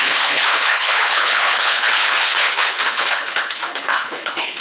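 Audience applauding, loud at first and slowly dying away.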